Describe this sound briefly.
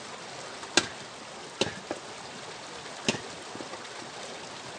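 Firewood being split with an axe at a distance: several sharp cracks of the blade striking and splitting logs.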